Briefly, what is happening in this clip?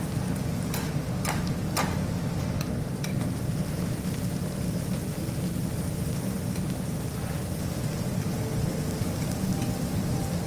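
Garlic fried rice sizzling steadily in oil on a flat steel teppanyaki griddle.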